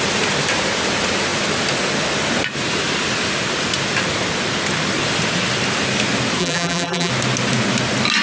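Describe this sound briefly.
Wood fire crackling and popping inside a small steel firebox wood stove.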